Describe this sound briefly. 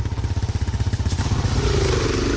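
A small ATV engine idling close by with a fast, steady low chug.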